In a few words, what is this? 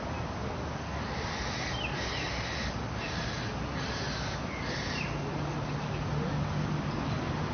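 birds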